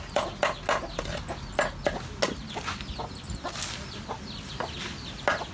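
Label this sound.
knife chopping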